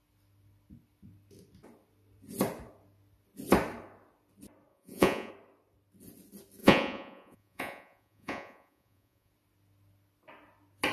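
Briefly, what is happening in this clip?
Kitchen knife chopping potato and onion on a wooden cutting board: irregular knocks of the blade striking the board, a dozen or so spread out.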